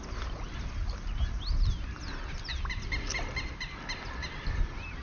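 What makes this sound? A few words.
fish splash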